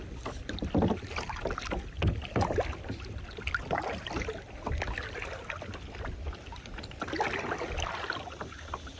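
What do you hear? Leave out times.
Kayak paddling: the paddle blades dip and splash in the water.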